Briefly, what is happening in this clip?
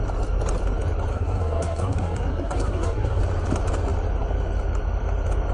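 Honda Africa Twin's parallel-twin engine running steadily as the motorcycle rides down a gravel track, with scattered clicks of gravel under the tyres.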